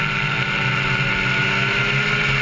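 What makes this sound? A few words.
aircraft engine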